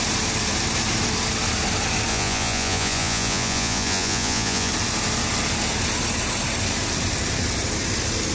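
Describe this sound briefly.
Tractor-driven threshing machine running steadily under load as dry chickpea plants are fed in. The tractor engine's hum mixes with the continuous rushing noise of the thresher's drum, belts and pulleys.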